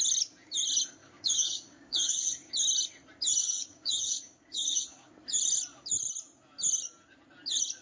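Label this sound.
budgerigar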